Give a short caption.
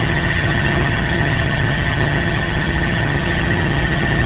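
John Deere 3025E compact tractor's three-cylinder diesel engine running steadily under load as it drives a PTO post hole digger auger boring into sandy soil.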